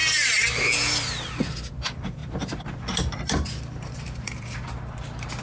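Handheld rotary tool with a cut-off wheel cutting a white plastic part: a high whine that dips in pitch as the wheel bites into the plastic, then winds down and stops about one and a half seconds in. After that come light clicks and taps of the cut plastic piece being handled.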